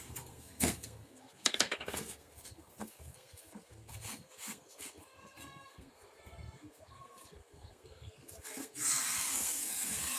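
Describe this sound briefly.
Utility knife cutting through a styrofoam sheet along a metal straightedge.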